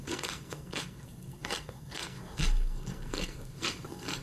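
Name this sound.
chewing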